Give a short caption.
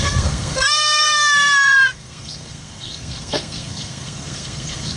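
A young goat kid bleating.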